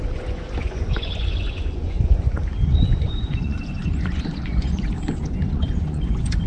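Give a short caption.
Water lapping and splashing against a kayak hull, under a steady low rumble of wind on the microphone, with a few faint high chirps.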